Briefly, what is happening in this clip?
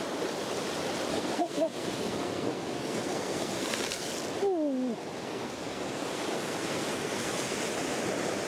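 Ocean surf breaking against and washing over rocks: a continuous rush of white water.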